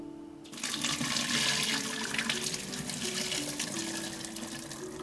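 Hot blanching water and sweet potato stems poured from a pot through a stainless mesh strainer into a stainless steel sink, the water splashing steadily from about a second in.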